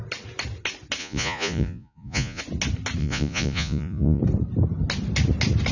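Rapid sharp metallic clicks and taps, about five a second, from hand tools and metal parts being worked on a dismantled car starter motor, with a brief pause about two seconds in.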